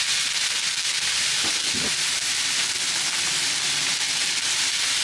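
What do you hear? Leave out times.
Broccoli florets sizzling in a frying pan, a steady hiss that slowly dies down. Now and then a wooden spatula knocks lightly against the pan as it turns the broccoli.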